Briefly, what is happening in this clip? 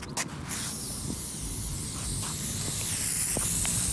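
Aerosol spray-paint can spraying in one long hiss that wavers slightly.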